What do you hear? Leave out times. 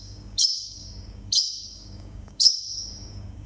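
Caged parrotlet (Forpus) giving seven short, sharp, high-pitched calls at uneven intervals, each cut short with a brief tail; one bird, very loud.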